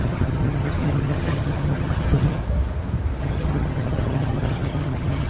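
LNG-powered freight locomotives of a Florida East Coast Railway train passing at low speed: a steady low engine rumble mixed with rolling wheel noise.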